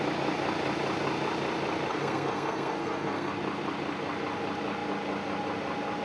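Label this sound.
machine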